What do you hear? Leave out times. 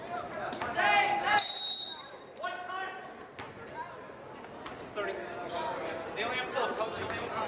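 A basketball being dribbled on a hardwood gym floor, with repeated knocks echoing in a large gym, while players and spectators shout.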